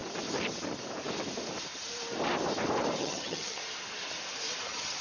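Steam locomotive LMS Jubilee 45596 Bahamas, a three-cylinder 4-6-0, letting off a steady hiss of steam, with a louder surge about two seconds in.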